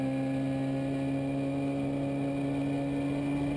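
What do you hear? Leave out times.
Honda CRX race car's four-cylinder engine at full throttle, heard from inside the cockpit. Its pitch climbs through the gears and drops sharply at each upshift.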